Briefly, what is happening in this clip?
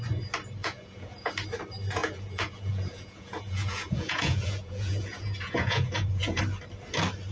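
Irregular clicks and taps of a small screwdriver and wires working against a plastic electrical enclosure as cables are fitted into its terminal block, over a faint steady low hum.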